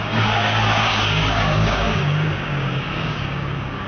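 A motor vehicle passing close by on the street: a rush of engine and tyre noise over a low engine hum, swelling about half a second in and fading away after about two seconds.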